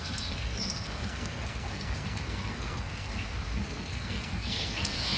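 Steady outdoor evening hiss with the sound of light rain, with a few faint short chirps; a louder breathy hiss swells about four and a half seconds in.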